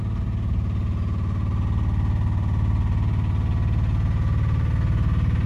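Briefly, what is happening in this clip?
Diesel engine of a cab-over semi-trailer truck running steadily as the rig rolls slowly past, growing louder throughout.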